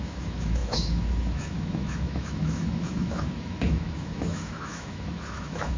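Apple Pencil tip tapping and scratching across an iPad Pro's glass screen while sketch lines are drawn, with a few sharper taps spread through.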